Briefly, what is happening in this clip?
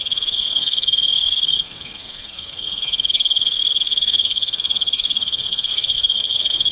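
Insect chorus: steady, shrill trilling at several high pitches.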